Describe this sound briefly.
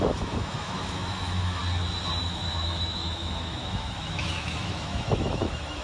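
West Midlands Railway Class 350 Desiro electric multiple unit arriving and running past along the platform: wheels rolling on the rails.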